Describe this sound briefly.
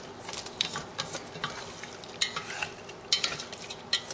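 Wooden chopsticks and a hand tossing raw pork belly, fish steaks and fried tofu in a caramel-sauce marinade inside a stainless steel pot: steady wet squelching, with frequent sharp clicks and taps of the chopsticks against the pot.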